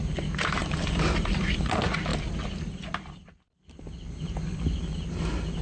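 A hand rummaging among live fish and crabs in a plastic basin: wet handling noise with a few sharp knocks, the loudest about one and a half seconds in. The sound cuts out completely for about half a second past the middle.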